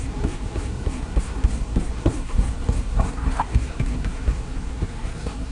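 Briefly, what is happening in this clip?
Small flat paintbrush scrubbing water-mixable oil paint onto a stretched canvas.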